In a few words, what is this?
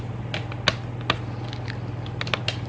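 clicks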